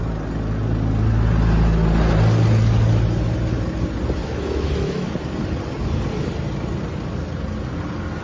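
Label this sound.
vehicle engine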